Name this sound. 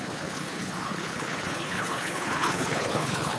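vehicle engine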